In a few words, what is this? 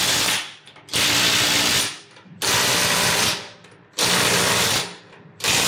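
impact wrench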